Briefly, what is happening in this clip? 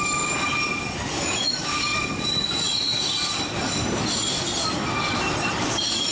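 St. Kitts Scenic Railway train rolling along, its steel wheels squealing on the rails in many short, high-pitched squeals at shifting pitches over the steady running rumble.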